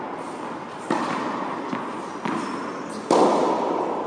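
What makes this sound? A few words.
tennis ball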